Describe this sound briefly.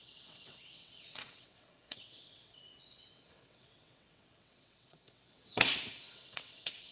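Firewood being prepared by hand: a series of sharp wooden cracks and knocks at irregular intervals, about a dozen in all.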